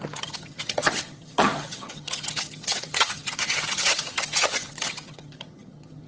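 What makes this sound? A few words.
card pack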